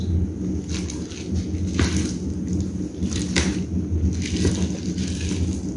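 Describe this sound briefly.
Wet squelching and crackling of a plastic-gloved hand mixing marinated raw chicken pieces and vegetables in a roasting tray: many short irregular clicks over a steady low hum.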